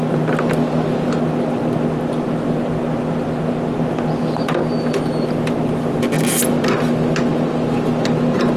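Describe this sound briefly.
Steady low machine hum, with scattered sharp clicks and clinks of tools and small metal parts being handled.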